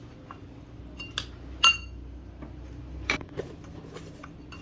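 Metal spoon clinking and scraping against a ceramic bowl while mixing salt, ground pepper, chopped garlic and chilli into a dipping sauce. A few sharp clinks, each with a brief ring, the loudest about two seconds in, among lighter taps and scrapes.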